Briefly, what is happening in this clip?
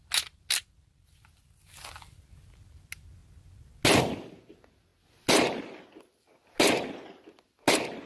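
Grand Power X-Calibur 9mm pistol.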